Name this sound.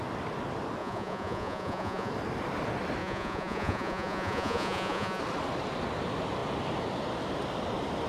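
surf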